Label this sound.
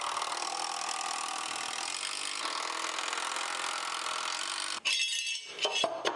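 power tool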